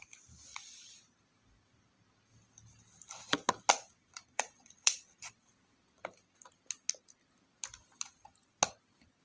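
Fingers handling a boxed eyeshadow palette in plastic-and-card packaging: a brief crinkly rustle near the start, then a run of sharp, irregular clicks and taps of fingernails on the plastic, loudest about three and a half seconds in.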